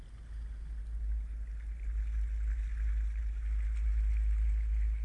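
Wind buffeting the microphone in a steady low rumble, over water lapping and splashing against the hull of a small open boat; the splashing hiss grows from about one and a half seconds in.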